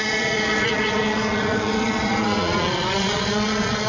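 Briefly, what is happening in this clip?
Radio-controlled racing boats running at speed: a high, steady motor whine that rises and falls in pitch as the boats turn and pass.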